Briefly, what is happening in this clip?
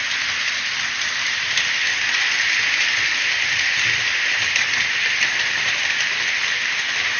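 Model train running on its track.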